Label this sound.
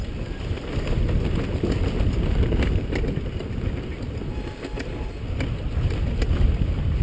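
dirt bike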